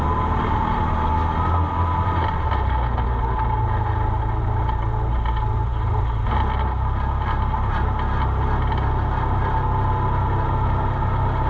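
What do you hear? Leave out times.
Arctic Cat Wildcat side-by-side's engine running steadily as it drives along a dirt trail, heard from inside the cab, with a steady whine above the engine note.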